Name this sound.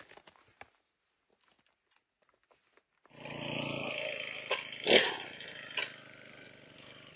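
ice auger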